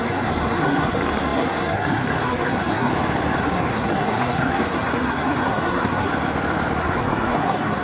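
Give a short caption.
Excavators and dump trucks working, their diesel engines making a steady mechanical drone. It gets louder and more uneven.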